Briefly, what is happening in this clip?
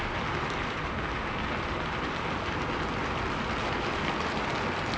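Steady rain falling on a rooftop: an even hiss with scattered sharper drop hits.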